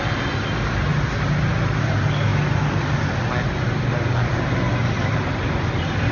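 Steady street traffic noise, a continuous low hum of vehicles running.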